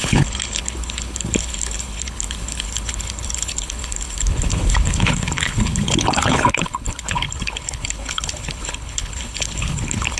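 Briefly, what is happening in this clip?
Underwater sound of a diver handling an octopus, heard through the camera's housing: irregular water swishes with scattered sharp clicks and knocks.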